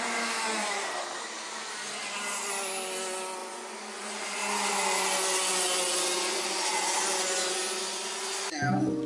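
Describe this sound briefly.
Several two-stroke racing kart engines running at high revs, their pitches wavering and overlapping.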